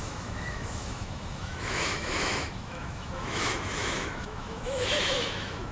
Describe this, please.
Sniffing flowers
Me smelling roses: different lengths and depths of sniffs and bird calls. Recorded with a zoom H6 recorder/ microphone on stereo. Recorded in South Africa Centurion Southdowns estate. This was recorded for my college sound assignment. Many of my sounds involve nature.
garden, roses, flower-garden, spring, birds, summer, smelling, sniffing, Flowers, field-recording, OWI, smell, nature